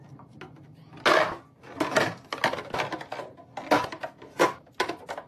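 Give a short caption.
Aluminium drink cans being set one after another into a clear plastic fridge can organizer: a string of a dozen or so sharp clacks and knocks of can on plastic and can on can.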